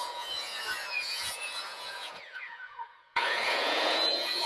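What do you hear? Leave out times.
Makita circular saw cutting into a pine hip rafter in four separate passes. Each pass starts with the motor whining up to speed and fades out as it winds down, with short pauses between. The cuts notch out the rafter's bird's mouth.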